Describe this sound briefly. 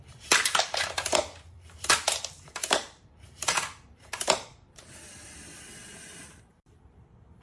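A LEGO SPIKE Prime robot at work. Sharp plastic clattering and knocking comes in two groups of about four bursts, and between them its small motors give a faint, steady whir.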